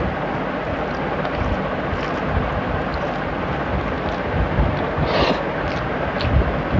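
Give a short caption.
Eating by hand: fingers mixing rice into egg curry on a steel plate and chewing, with scattered soft thumps and a few short clicks over a steady rushing background noise.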